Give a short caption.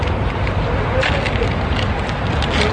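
Food crackling on an outdoor grill: scattered light pops and ticks over a steady low rumble, with faint voices in the background.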